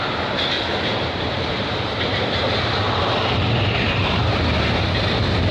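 CN freight train's cars rolling across a railway bridge: a steady rumble that grows louder about three and a half seconds in, mixed with road traffic passing underneath.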